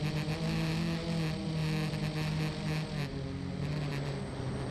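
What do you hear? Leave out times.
Armattan FPV quadcopter's electric motors and propellers whining in flight, heard from the onboard camera.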